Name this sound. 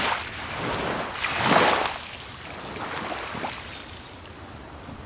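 ocean waves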